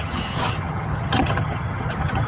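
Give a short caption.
Scattered knocks, clicks and rustles of a phone being handled and set down against the car, with a steady low hum in the background.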